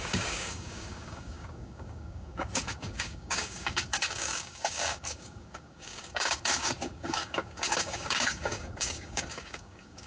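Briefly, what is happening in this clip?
Small objects being handled by hand.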